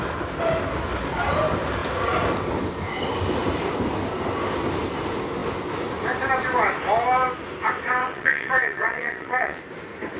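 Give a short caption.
R62A subway car standing at the platform with a steady hum.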